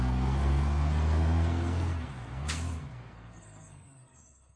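Garbage truck engine running with a low steady rumble, then a short air-brake hiss a little under three seconds in, after which it fades away.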